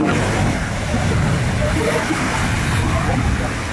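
Sea waves breaking on a rock breakwater, with foaming surf washing between the boulders. It is loudest right at the start as a wave crashes, then settles into a steady wash.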